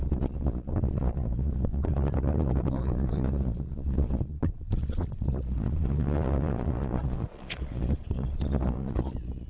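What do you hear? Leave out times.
Strong wind buffeting the microphone.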